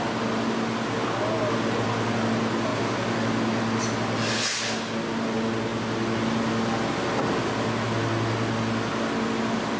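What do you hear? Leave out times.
New York City subway train standing at the platform, its equipment giving a loud, steady hum of several tones.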